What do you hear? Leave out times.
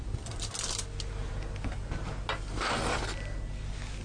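Fork tines dragging a pat of butter across the crisp baked crust of a börek: a few short scratchy scraping strokes.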